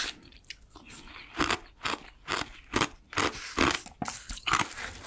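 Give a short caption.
Close-miked eating of injeolmi bingsu, a cup of shaved ice, with a spoon: crunching and chewing with many crowded small clicks and scrapes.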